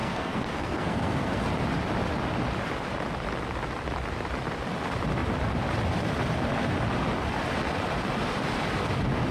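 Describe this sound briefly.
Wind rushing across the microphone over sea waves washing against a rock breakwater: a steady rushing noise that swells and eases now and then.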